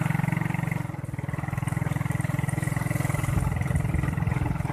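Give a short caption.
Small motorbike engine running steadily as it rides along.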